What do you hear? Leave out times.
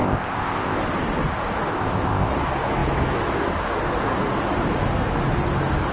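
Street traffic heard from a moving sightseeing bus.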